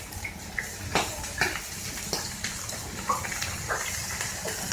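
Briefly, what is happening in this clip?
White wine hitting a very hot skillet of olive oil and searing steak.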